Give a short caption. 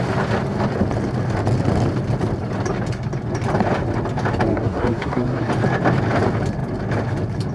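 In-car sound of a Mitsubishi Lancer Evolution VI rally car driven hard on a gravel stage: its turbocharged four-cylinder engine running under load, with loose gravel pattering and rattling against the underbody.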